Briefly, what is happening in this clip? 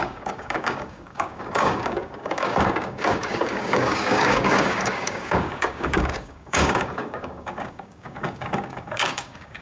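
Irregular clicks and knocks of hard plastic as a Barbie doll is handled and moved through a plastic dollhouse.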